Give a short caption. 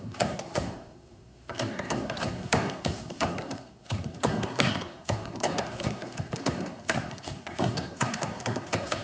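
A cat scratching, tapping and pawing at a cardboard box.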